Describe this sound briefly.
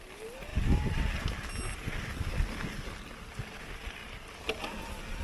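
Mountain bike descending a snowy trail.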